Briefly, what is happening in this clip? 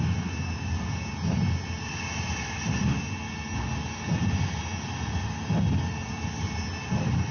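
Bombardier M5000 tram running along street track, heard from inside the passenger cabin.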